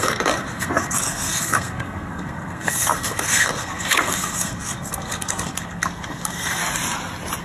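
Pages of a hardcover picture book being turned by hand: paper rustling with a few light flicks and taps, the sharpest about four seconds in.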